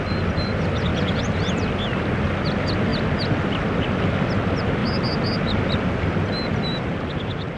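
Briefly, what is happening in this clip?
Fast mountain stream rushing steadily.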